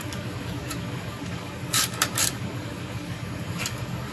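A screwdriver fastening a plastic bezel onto an MEI bill validator: a few light ticks, then three sharp clicks close together about two seconds in. A steady low hum runs underneath.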